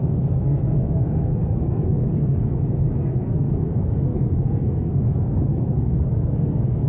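Steady low roar of an Airbus A330-900neo airliner in cruise, heard inside the economy cabin.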